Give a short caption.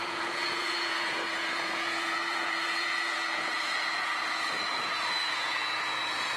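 Airbus A310's twin jet engines running at taxi power as it rolls past: a steady high whine over a loud rushing hum.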